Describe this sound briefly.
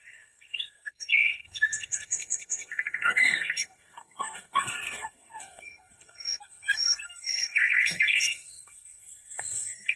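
Songbirds chirping in a garden.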